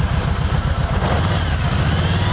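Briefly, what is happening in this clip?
2011 Kawasaki Vulcan 1700 Vaquero's 1700 cc V-twin engine idling, with steady, even exhaust pulses, and sounding great.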